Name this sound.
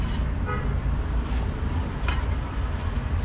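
cleaver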